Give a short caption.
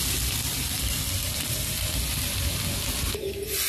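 Eel pieces with tomato and onion greens sizzling as they fry in a kadai.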